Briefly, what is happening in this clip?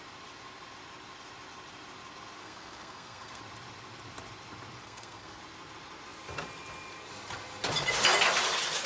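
Heil rear-loader garbage truck idling while recycling carts are tipped into its hopper.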